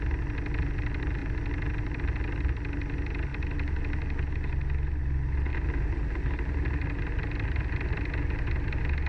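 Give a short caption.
Robinson R22 helicopter's piston engine and rotor running steadily on the ground, heard from inside the cockpit.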